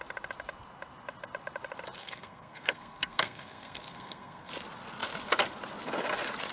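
Axial SCX10 RC rock crawler working over rocks: a quick run of clicks, then several sharp knocks and a short rustle near the end.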